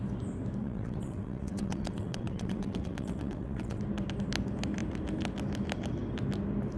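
Eastern chipmunk gnawing at a hard nut shell held in its teeth: a quick, irregular run of sharp ticks and clicks that starts about one and a half seconds in and stops about a second before the end.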